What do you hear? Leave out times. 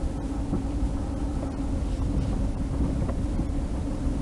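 Vehicle running and driving slowly, heard from inside the cab: a steady engine hum over low road rumble, with a few faint ticks and rattles.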